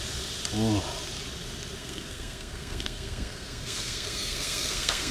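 Salt-koji-marinated salmon sizzling on a wire grill grate over charcoal, the sizzle growing louder about three and a half seconds in as a second piece goes onto the grate. A few light clicks of metal tongs on the grate.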